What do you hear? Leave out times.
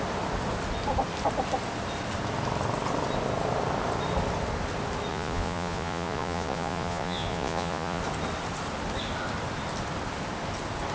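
Mixed flock of backyard hens (Rhode Island Red, Welsummer, Partridge Rock and Golden Laced Wyandotte) clucking softly as they feed.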